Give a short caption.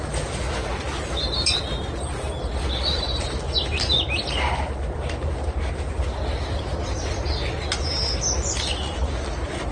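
Small birds chirping now and then over a steady low rumble.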